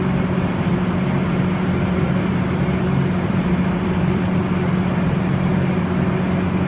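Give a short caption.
Steady machinery hum: a constant low tone with a fainter higher one over a hiss, unchanging throughout.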